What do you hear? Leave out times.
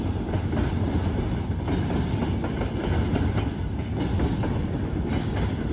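Double-stack container train's cars rolling steadily past: steel wheels running on the rails with a continuous low rumble and scattered clicks.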